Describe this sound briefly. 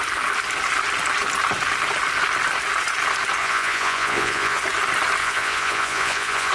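Chicken pieces shallow-frying in hot oil in a pan, making a steady sizzle.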